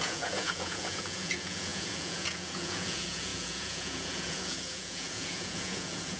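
Shrimp and garlic sizzling and steaming in a hot wok just after a splash of Shaoxing wine, a steady hiss. A metal utensil clicks and scrapes against the pan now and then as the shrimp are stirred and tossed.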